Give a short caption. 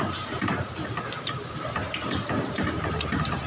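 Battered sweet potato fritters sizzling in hot oil in a frying pan, with many small crackles and pops.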